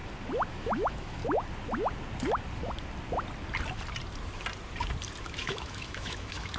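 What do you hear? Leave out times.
An old glass bottle held under river water, glugging as air bubbles out of its neck.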